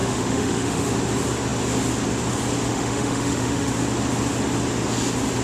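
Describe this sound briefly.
AIT 7300IJO Sport rotary drum dye-sublimation heat press running, a steady mechanical hum and whir as its drum turns and feeds transfer paper and fabric.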